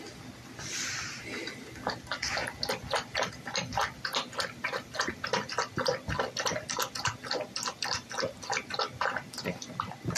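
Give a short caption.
Small puppy chewing and biting a plush toy.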